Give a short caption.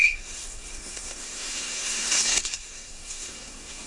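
Dry reeds and grass rustling and crackling as someone pushes through them on foot.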